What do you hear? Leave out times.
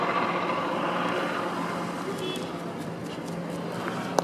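Outdoor road traffic.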